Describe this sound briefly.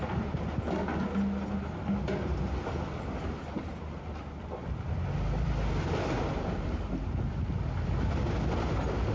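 Heavy earthmoving machinery at work on stone.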